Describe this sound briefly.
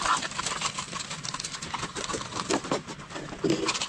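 Irregular clacks and knocks of stones being picked up off muddy ground and dropped into small plastic toy wheelbarrows, with a few short bird chirps.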